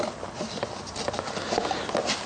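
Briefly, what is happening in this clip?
Unpacking noises: plastic packaging and small bags rustling and crinkling, with light clicks and knocks as accessories are handled on a table.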